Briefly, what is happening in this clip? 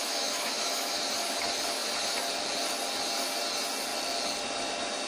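A CNC lathe spindle turning a metal workpiece while the turret tool takes a trial cut on the outer diameter, the cut used for measuring and setting the tool offset. It is a steady machine noise with a strong high hiss.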